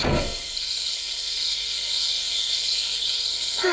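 Steady high-pitched insect chorus, crickets or similar. A brief dull burst comes just after the start, and a short falling vocal sound, like a soft sigh, comes near the end.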